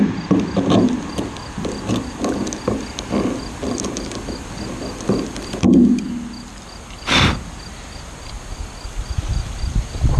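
A knife prying a rubber antenna-hole plug out of a car's roof: a run of irregular scrapes and clicks, with a louder click about six seconds in as the plug comes free.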